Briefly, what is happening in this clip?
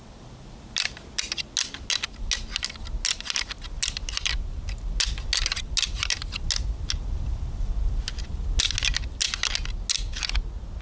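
A pair of deer antlers rattled together, clacking and grinding in three bouts of rapid sharp clicks with short pauses between them. This is rattling to imitate two whitetail bucks sparring. Wind rumbles on the microphone underneath.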